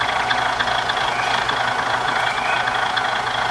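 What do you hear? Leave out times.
Kominato Railway KiHa 200 diesel railcar idling while it stands at the station: a steady low engine hum under a dense, steady higher-pitched background din.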